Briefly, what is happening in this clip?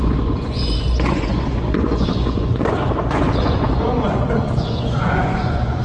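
Hand pelota ball being struck by a bare hand and smacking off the fronton's wall and floor.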